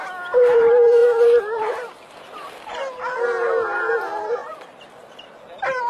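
Hunting hounds giving tongue: long, drawn-out baying cries in spells of a second or two with short gaps. Several voices overlap about three and a half seconds in.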